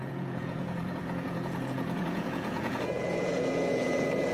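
A steady engine hum that changes abruptly about three seconds in to a helicopter's engine whine and rotor noise, heard from inside the cabin at the open hoist door.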